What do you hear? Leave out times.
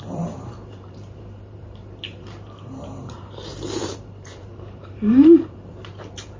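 Eating sounds: a metal spoon clicking against a ceramic soup bowl.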